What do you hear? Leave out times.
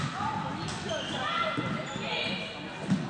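Live floorball play in a large sports hall: sharp clacks of sticks hitting the plastic ball, shoes squeaking on the court floor, and players calling out.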